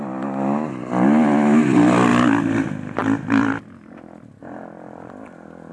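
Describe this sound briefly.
Enduro dirt bike engine revving up and down as the rider throttles along a muddy track.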